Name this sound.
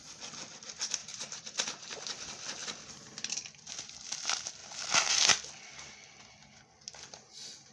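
bubble wrap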